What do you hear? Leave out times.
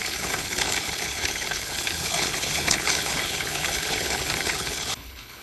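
Toy racing car's plastic wheels rolling and scraping over a rough concrete wall as it is pushed back and forth by hand, with scattered clicks.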